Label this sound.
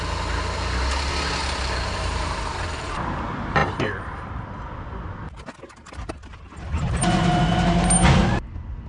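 car engine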